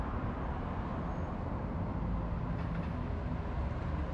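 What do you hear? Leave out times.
Steady motor traffic on a busy city street, a continuous mix of engine rumble and tyre noise from passing cars.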